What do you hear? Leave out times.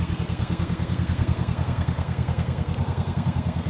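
Honda CBR500R's parallel-twin engine idling steadily, with an even exhaust note.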